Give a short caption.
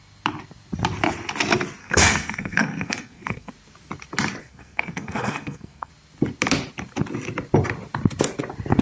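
Clicks, knocks and scrapes of hard plastic from handling a Bosch cordless drill/driver and its FlexiClick chuck adapter in a plastic tool case. They come in clusters with short pauses between.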